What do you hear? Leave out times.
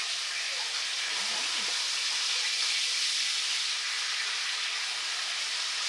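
Salmon frames sizzling in a frying pan on a gas stove, a steady hiss of frying, as they are stirred and turned with a spatula.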